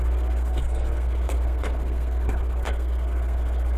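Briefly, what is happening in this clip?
Tarot cards being handled and laid down.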